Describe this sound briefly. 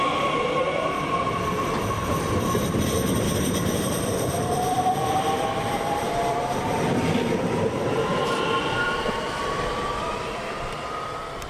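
Class 442 Talent 2 electric multiple unit pulling away past the platform, its traction motors whining and rising in pitch as it gathers speed, over the rumble of wheels on rail.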